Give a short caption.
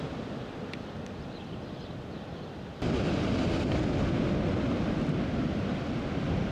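Sea surf washing and breaking against a rocky shore, with wind buffeting the microphone.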